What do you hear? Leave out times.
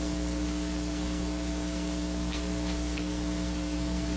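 Steady electrical hum with several fixed tones over an even hiss, the noise floor of the recording equipment, with a few faint clicks.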